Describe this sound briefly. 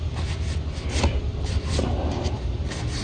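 Magic: The Gathering cards being slid one at a time from the front of a handheld stack to the back: a handful of soft, brief card flicks and rustles at irregular intervals.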